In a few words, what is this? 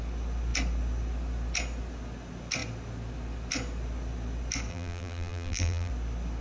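clock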